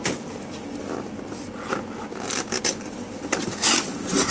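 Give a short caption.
Cardboard product box being unpacked by hand: the printed sleeve slid off the inner box and the box lid opened, with rubbing and scraping of cardboard and several light knocks.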